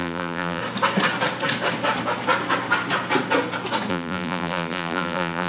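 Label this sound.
dog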